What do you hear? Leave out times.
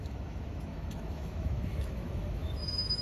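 Volvo B5LH diesel-electric hybrid double-decker bus (Wright Gemini 2) pulling in and standing at the stop with a steady low rumble.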